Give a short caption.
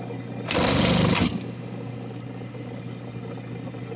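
Brother industrial sewing machine: its motor hums steadily between stitching.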